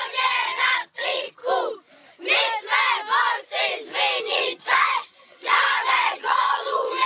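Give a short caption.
A team of young boys chanting together in rhythmic shouted bursts.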